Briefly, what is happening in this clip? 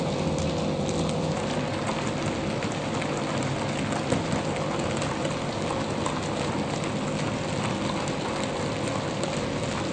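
00-gauge model goods trains running on the layout's track: a steady rattling clatter of small wheels on the rails, under a steady hum.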